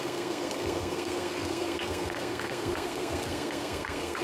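Ground chicken and shredded cabbage-and-carrot slaw sizzling in a hot nonstick skillet, with scattered small pops and crackles over a steady low hum.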